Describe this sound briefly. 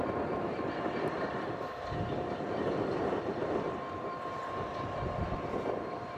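Diesel freight locomotives running at low speed: a Class 60 and a Class 66 moving past on adjacent tracks. Their engines run steadily under a continuous high-pitched whine.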